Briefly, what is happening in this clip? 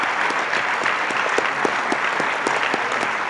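Audience applauding.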